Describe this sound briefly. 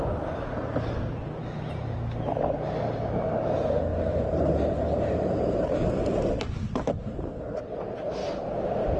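Skateboard wheels rolling on rough asphalt.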